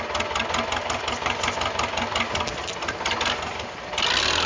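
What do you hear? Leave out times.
Belarus 510 tractor's four-cylinder diesel engine working under the load of a sugarcane trailer.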